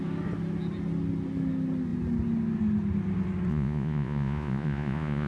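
Ferrari F430's V8 engine idling. Its revs ease down over the first few seconds and then hold steady.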